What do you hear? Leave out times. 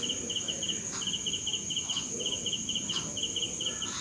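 Cricket chirping steadily: high, rapid pulses in short groups, repeating without a break.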